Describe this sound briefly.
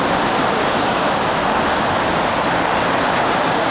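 Tsunami water surging and churning through a bay: a loud, steady, unbroken rush of turbulent water.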